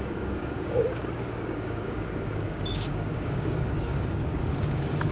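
Car cabin noise while driving at low speed: a steady low hum from the engine and tyres on the road. A brief high tone sounds about three seconds in.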